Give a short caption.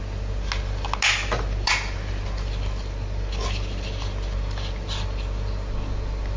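Lenovo thinkplus GM2 Pro earbuds and their plastic charging case clicking as they are handled.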